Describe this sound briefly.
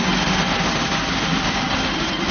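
Robot vacuum cleaner running steadily: a constant motor hum over an even hiss.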